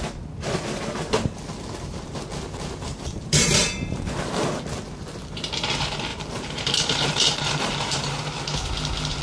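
Dry dog biscuits poured from a plastic bag into a bowl, rattling and clattering steadily from about five and a half seconds in. A brief loud burst of noise comes about three and a half seconds in.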